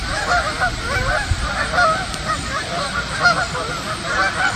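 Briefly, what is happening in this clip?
A large flock of Canada geese honking, many calls overlapping without a break.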